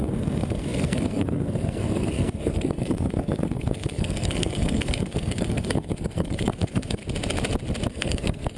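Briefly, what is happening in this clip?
Loud, steady rumble of wind on a helmet camera's microphone, from the airflow of a skydiver's descent under an open parachute canopy.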